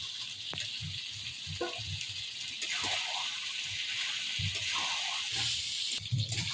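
Chicken and fried potato pieces sizzling in a metal kadai, with a steady frying hiss, as the potatoes are tipped in and stirred with a metal spatula, which scrapes and knocks against the pan now and then.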